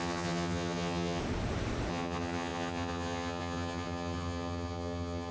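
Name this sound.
ocean waves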